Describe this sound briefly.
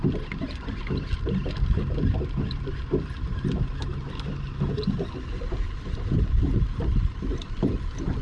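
Water lapping and slapping against the hull of a small fiberglass boat, with wind buffeting the microphone.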